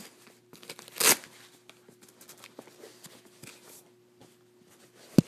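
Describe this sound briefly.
Hook-and-loop (Velcro) strap on a fabric glove-shaping case ripped open.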